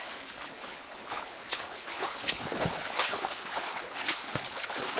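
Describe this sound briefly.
A canoe being paddled upstream: river water flowing steadily.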